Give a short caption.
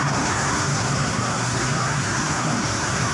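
Diesel engine of a Tadano mobile crane running steadily, mixed with road traffic noise.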